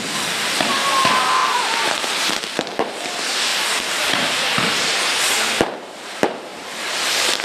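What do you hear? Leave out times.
Fireworks going off: a dense crackle of firecrackers cut by many sharp bangs.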